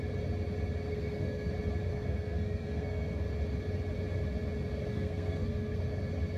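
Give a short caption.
Cabin noise inside an Embraer ERJ-145 regional jet on final approach, flaps extended: a loud, steady rumble of airflow and the rear-mounted Rolls-Royce AE 3007 turbofans, with a constant engine whine over it.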